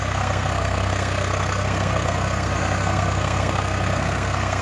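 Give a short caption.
Tractor engine idling, a steady unchanging sound with an evenly repeating low pulse. It is most likely a dubbed engine recording rather than anything from the unpowered toys.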